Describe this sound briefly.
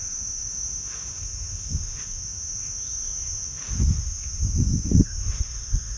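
A steady high-pitched insect chorus.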